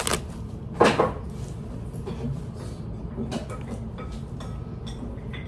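Household knocks at a kitchen counter, with one louder thump about half a second in, then light clicks of chopsticks against bowls and a paper cup.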